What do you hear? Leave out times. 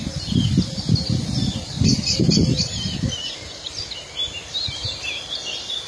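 Small birds chirping in a meadow.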